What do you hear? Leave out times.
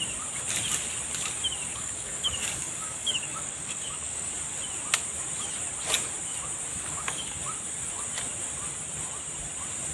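Birds calling.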